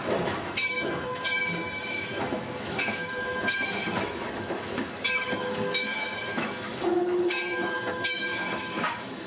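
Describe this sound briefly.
Steam locomotive at close range hissing steam.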